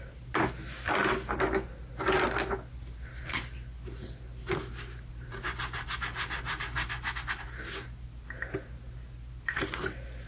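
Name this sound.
marker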